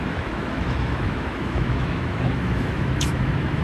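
Steady low rumble of outdoor city background noise, with a brief high-pitched squeak about three seconds in.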